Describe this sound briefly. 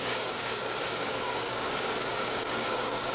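Pet grooming dryer blowing steadily through its hose: an even rushing hiss of air with a faint steady whine from the blower motor.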